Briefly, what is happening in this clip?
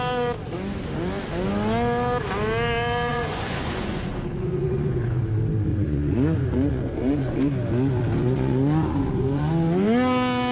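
Arctic Cat CFR 1000R snowmobile's two-stroke engine through a loud aftermarket GGB exhaust can, revving up and down over and over.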